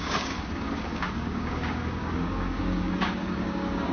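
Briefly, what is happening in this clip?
JCB backhoe loader's diesel engine running as its front bucket tips rubble and dirt into a trailer, with the rocks clattering down and a few sharp knocks.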